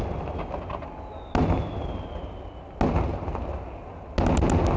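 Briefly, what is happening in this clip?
Fireworks shells bursting in a display.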